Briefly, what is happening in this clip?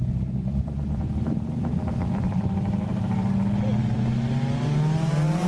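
Turbocharged Honda Civic engine heard from inside its cabin, revving hard in repeated pulls, its pitch climbing and dropping back at each shift, with wind and road rush; the uploader says the Civic's clutch was slipping.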